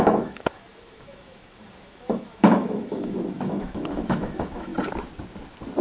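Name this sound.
floor knocks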